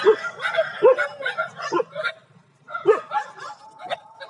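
Several stray dogs yipping and whining in short, pitched calls, with a brief lull a little past the middle before the yips start again.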